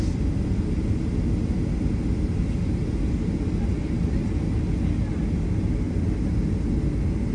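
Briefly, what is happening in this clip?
Steady cabin noise inside a Boeing 737-800 in flight: an even, low rumble of airflow and its CFM56 engines, heard from a window seat.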